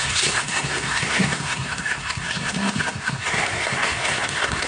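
Water poured in a steady stream from a plastic jerrycan into a metal cooking pot, splashing onto a few dry pigeon peas at the bottom as the pot fills.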